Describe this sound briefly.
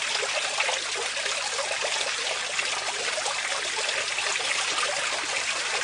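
Running water trickling and splashing steadily.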